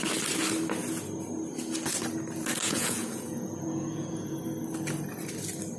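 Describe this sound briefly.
Folded paper instruction leaflet being unfolded and handled, rustling with a few sharp crackles.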